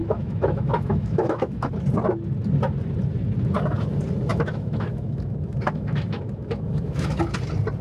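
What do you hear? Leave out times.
Cab noise of the Ford F-150 Lightning Switchgear, an electric off-road truck, driven hard on dirt: a steady low rumble of tyres and suspension with frequent sharp clicks and knocks of dirt striking the body.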